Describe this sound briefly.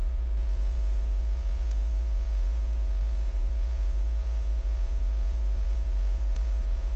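Steady low electrical mains hum with no other clear sound.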